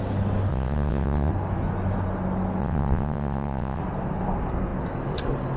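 Steady low engine drone with a constant hum over a wash of noise, with two sharp clicks near the end.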